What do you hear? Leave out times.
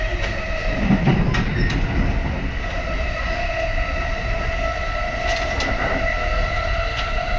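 Electric commuter train running along the line, heard from inside the passenger car.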